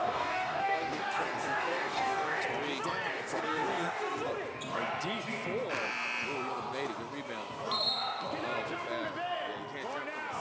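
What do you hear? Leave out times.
Arena game sounds: a basketball bouncing on the hard court, with many voices from players and crowd ringing in a large hall.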